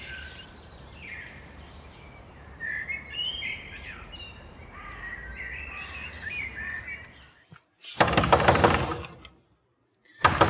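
Birds chirping over a steady background hiss, then a hand knocking rapidly on a wooden door in two bursts near the end.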